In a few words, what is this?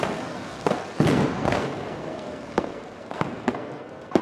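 fireworks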